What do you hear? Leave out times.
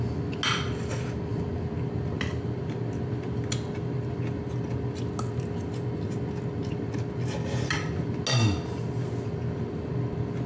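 Spoon and fork clinking and scraping against a plate while eating, in scattered sharp clinks.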